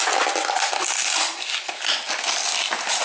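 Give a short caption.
A small cardboard toy box being opened by hand: the flap pulled open and the cardboard and packaging handled, with a dense run of crinkling, crackling and small clicks.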